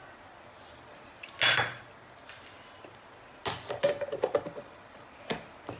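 A small ceramic ramekin set down on a stone countertop with one knock, then a run of quick plastic clicks and taps as the lid is pressed onto a plastic food container, followed by two lighter clicks.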